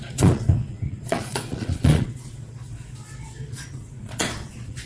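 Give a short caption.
Sharp knocks and clicks of test leads and a CRT TV's main circuit board being handled on a workbench.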